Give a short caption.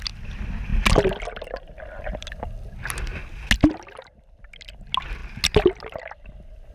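Seawater sloshing and gurgling around a waterproof action camera held just under the surface, with several sharp splashes or knocks against its housing as it dips through the waves.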